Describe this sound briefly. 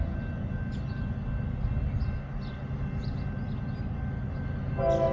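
A CSX ES44AH locomotive's K5LA five-chime air horn sounding a steady chord.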